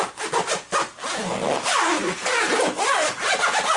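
The zipper of a quilted puffer vest is yanked rapidly up and down in short strokes, imitating DJ scratching as a zipper 'scratch beatbox'. The rasps come a few at a time at first, then follow in a fast, nearly continuous run from about a second in.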